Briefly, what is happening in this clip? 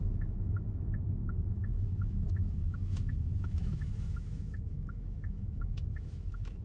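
Car cabin road and engine rumble.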